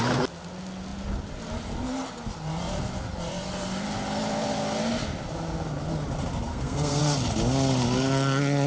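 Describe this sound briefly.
Peugeot 208 R2 rally car's 1.6-litre four-cylinder engine revving hard, its pitch rising and falling again and again through gear changes, with gravel hissing under the tyres.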